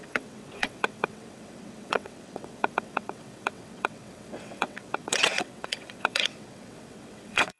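Irregular sharp clicks and taps, scattered at first, bunching together about five and a half seconds in, with the loudest single click near seven and a half seconds in.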